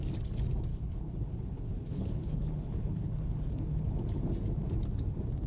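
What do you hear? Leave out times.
In-cabin road noise of a 2014 Subaru XV Crosstrek driving on a rough dirt road: a steady low rumble of tyres and engine, with scattered clicks and rattles throughout.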